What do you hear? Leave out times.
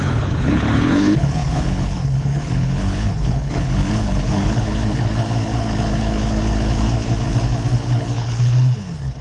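Small go-kart engine running under throttle.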